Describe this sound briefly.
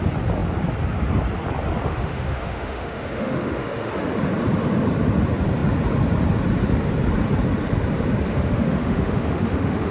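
Sea waves washing onto a beach.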